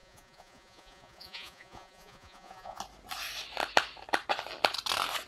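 Paper page of a picture book being turned and handled, rustling and crinkling with small clicks and taps. It starts quietly and gets busier from about halfway in.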